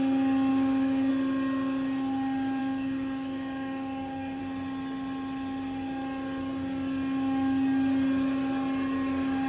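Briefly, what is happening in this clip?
Horizontal band saw running under power.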